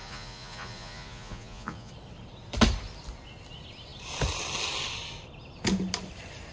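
Dead logs being handled by hand: a sharp wooden knock about two and a half seconds in as a log is dropped, a rustling scrape, then a second knock about five and a half seconds in.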